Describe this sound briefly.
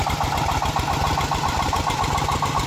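Single-cylinder horizontal diesel engine of a công nông farm tractor running steadily with a fast, even beat, belted to a water pump.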